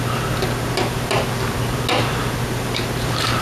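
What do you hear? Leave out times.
Victorinox pocket-knife blade scoring a perfboard along a plastic ruler: a few sharp separate ticks and faint scratches as the blade catches the board.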